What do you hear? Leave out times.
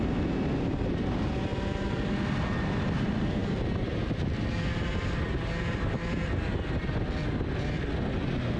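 Old IAME two-stroke kart engine running on track, heard from on board.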